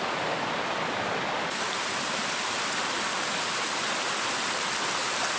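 Shallow rocky stream rushing over stones in a steady hiss, turning brighter about one and a half seconds in as white-water rapids take over, with a few faint clicks near the end.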